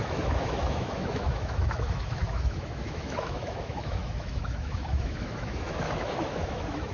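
Wind buffeting the microphone in uneven gusts, over water washing against shoreline rocks.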